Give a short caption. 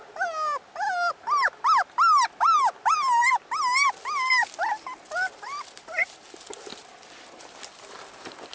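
Very young puppy crying.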